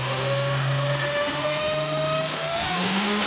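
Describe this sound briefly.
Turbocharged diesel pickup making a pull on a chassis dyno.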